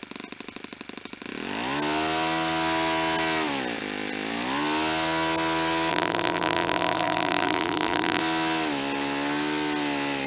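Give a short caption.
Saito 50 single-cylinder four-stroke glow engine turning a propeller at high revs, leaned out close to peak.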